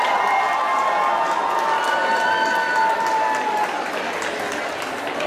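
Audience applauding with dense, steady clapping.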